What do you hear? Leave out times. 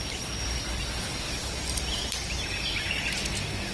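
A few sharp metallic clicks as the Victorinox Swiss Champ's blades and tools are folded and handled.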